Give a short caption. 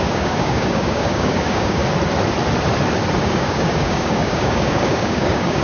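Rocky forest stream pouring in a small cascade over boulders under a fallen log: a steady rush of white water.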